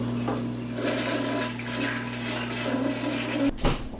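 Toilet flushing: water rushing, over a steady low hum. It cuts off sharply near the end.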